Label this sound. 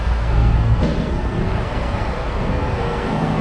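truck engine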